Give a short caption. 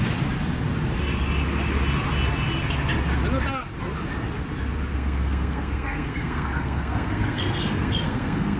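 Steady low drone of street traffic and a nearby vehicle engine, with indistinct voices of people talking.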